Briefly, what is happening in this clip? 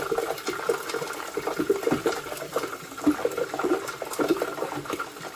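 Hot oil sizzling and popping in a covered pot as scallions, garlic and hot peppers fry in it. The popping comes from the moisture in the aromatics hitting the oil.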